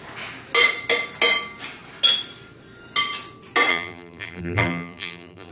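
Ceramic dishes and cutlery clinking as plates and a serving utensil are handled on a table: about six sharp, ringing clinks spread over several seconds. A short hum-like vocal sound about four and a half seconds in.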